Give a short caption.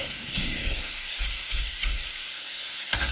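Shaved steak and melting mozzarella sizzling on the steel plate of a 22-inch Blackstone griddle, a steady hiss throughout. A metal spatula clanks sharply against the griddle now and then as the meat and cheese are turned and chopped.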